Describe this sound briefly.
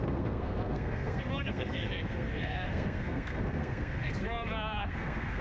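Wind rushing over the camera microphone of a moving road bike, a loud steady buffeting that masks most other sound.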